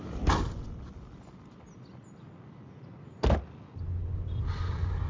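Two sharp thuds about three seconds apart. Then, from about three and a half seconds in, the steady low rumble of a Toyota's cabin while it is driving.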